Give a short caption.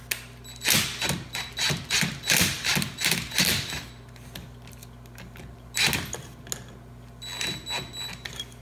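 Metal tools clicking and rattling against a trolling motor's prop nut.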